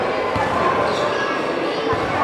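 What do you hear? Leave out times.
Basketballs bouncing on a hardwood gym floor, with many indistinct voices of players and onlookers echoing in the gym throughout.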